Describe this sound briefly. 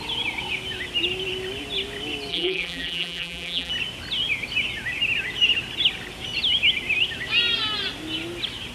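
Mixed chorus of wild birds calling.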